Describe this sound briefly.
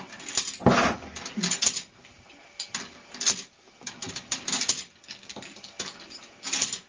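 Plastic Connect Four discs being dropped into the upright grid, each one clattering and rattling briefly down its column.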